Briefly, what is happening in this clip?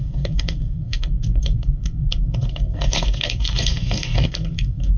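Clear plastic Tamiya Battery Case II and its packaging being handled.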